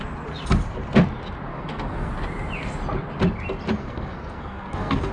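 A few short knocks and clicks of hands and a tool working at a motorcycle battery and its terminals, the two loudest about half a second in, with smaller ones after.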